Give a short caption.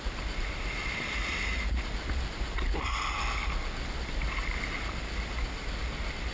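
Water lapping and splashing softly against a small inflatable boat, with wind rumbling on the microphone and a few light knocks.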